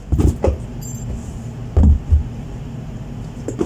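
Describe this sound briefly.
Irregular knocks, taps and rustles of packs and items being handled and packed into a cardboard carton.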